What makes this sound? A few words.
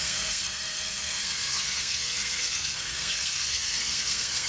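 hiss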